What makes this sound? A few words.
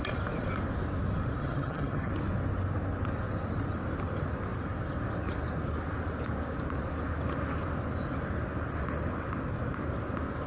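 insect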